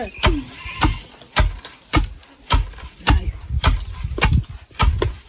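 Two long wooden pestles pounding maize in a mortar in turn: a steady run of dull thuds, just under two strokes a second. A voice is heard briefly near the start.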